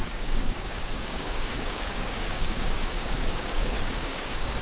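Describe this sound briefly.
Steady high-pitched chirring chorus of meadow insects, crickets and grasshoppers, in summer grassland.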